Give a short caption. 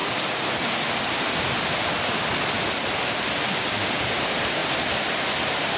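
Heavy downpour, a steady even hiss of rain falling on the yard and roofs.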